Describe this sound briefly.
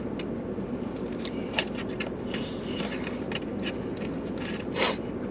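Steady low hum inside a car's cabin.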